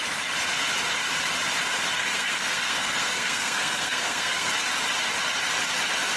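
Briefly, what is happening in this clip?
Massey Ferguson 510 combine running while harvesting soybeans, its engine and threshing machinery giving a steady mechanical rattle and drone.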